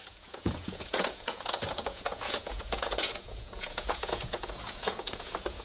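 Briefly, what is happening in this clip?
Three-week-old Weimaraner puppies scrambling and wrestling on bedding: an irregular run of rustling, scratching and little ticks from paws, claws and bodies on the blanket and toys.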